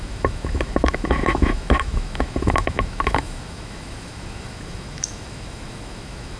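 Light clicks and taps of small metal slimline pen kit parts being picked up and fitted together by hand, a quick run of them for about three seconds, then quiet handling with one more click.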